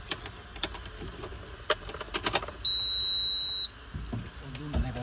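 A BharatBenz truck's dashboard warning buzzer giving one steady high beep, about a second long, as the ignition is switched on and the warning lights come up. Before it there are a few light clicks.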